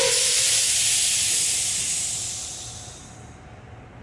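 A sudden loud burst of compressed air hissing out, with a brief tone at its start, fading away over about three seconds: air venting from railroad equipment's air brake system.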